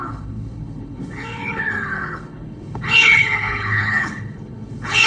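Injured cat crying out in four drawn-out meows about a second long each, the first falling in pitch and the last the loudest. The cries come while maggots are picked from a wound near its tail with tweezers.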